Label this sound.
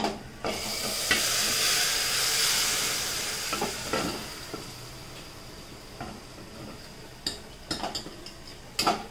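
sizzling food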